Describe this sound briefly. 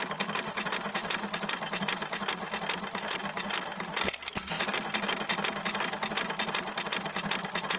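2 HP Sparta Economy hit-and-miss gas engine running, with a quick steady clatter of clicks from its valve gear and ignitor.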